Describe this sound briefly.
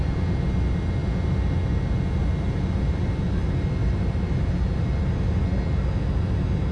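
Embraer E-190 jetliner in its climb after takeoff: the GE CF34-10E turbofans and the airflow make a steady low drone with faint steady whining tones above it.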